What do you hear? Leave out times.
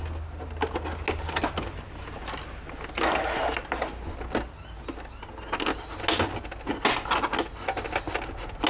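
Plastic clips of an HP 20-c all-in-one's back cover clicking and snapping as the panel is pried loose.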